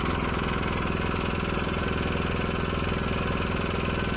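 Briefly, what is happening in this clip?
New Predator 79cc single-cylinder overhead-valve four-stroke engine running steadily with no load, warming up just after a fresh start.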